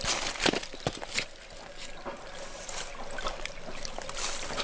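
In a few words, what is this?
stream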